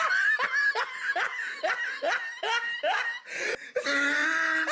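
Laughter: a string of short laughs, each dropping in pitch, about two or three a second, running into a longer drawn-out laugh near the end.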